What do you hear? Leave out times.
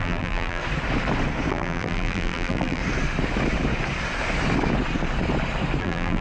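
Wind rushing over a helmet-mounted action camera's microphone while mountain biking, with the tyres rolling over a rough dirt and gravel track and the bike rattling in frequent short knocks.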